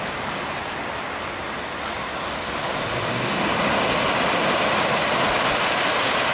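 Wave breaking and washing up the shore: a hiss of surf that swells about halfway through and fades toward the end.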